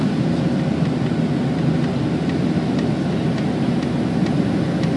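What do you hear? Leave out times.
Steady engine and airflow noise heard inside the cabin of a Boeing 737-800 climbing after takeoff, from its CFM56-7B turbofans, with a faint steady hum tone under it.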